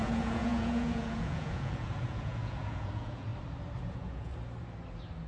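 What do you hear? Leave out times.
A motor vehicle passing close by and pulling away.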